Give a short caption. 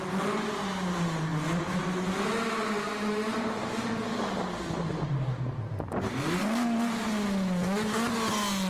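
Car engines revving hard through loud exhausts, the engine note rising and falling in quick swings, one car after another.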